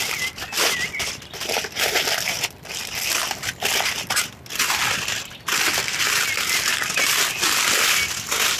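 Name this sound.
aluminum foil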